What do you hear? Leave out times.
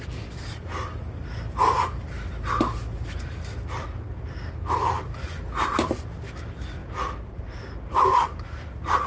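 A person breathing hard from exertion.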